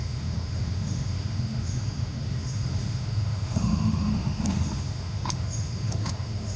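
Insects in the trees: a steady high buzz with a short chirp repeating about once a second. A few sharp clicks come about halfway through.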